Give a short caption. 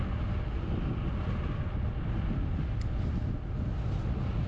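Wind rushing over the microphone of a bicycle rider coasting down a fast mountain descent: a loud, steady buffeting roar.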